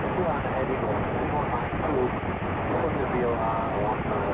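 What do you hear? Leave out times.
Aircraft VHF radio audio from the cockpit: a steady hiss of static on the frequency with faint, unintelligible voices of controllers and other aircraft running through it, sounding thin and narrow like a headset feed.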